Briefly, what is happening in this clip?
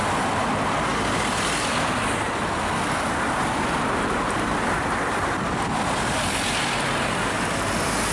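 Steady road traffic noise with vehicle engines running.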